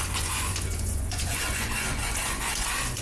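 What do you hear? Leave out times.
Steel putty knife scraping burrs off dried cement mortar, in repeated rasping strokes with short pauses between them.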